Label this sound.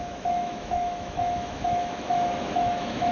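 freight train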